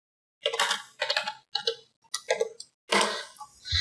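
Typing on a computer keyboard: a string of separate keystrokes, the loudest a little after three seconds in.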